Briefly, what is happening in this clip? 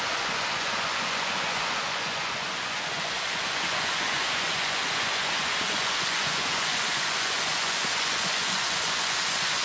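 Water cascading over a rock in a small river waterfall, heard close up as a steady rushing splash.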